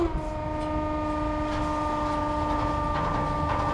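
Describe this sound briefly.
Car-hauler trailer's hydraulic system whining as the control-valve levers are worked to lower a deck.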